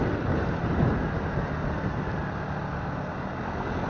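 Motorbike engine running steadily while riding along a street, with wind noise on the microphone and a low road rumble.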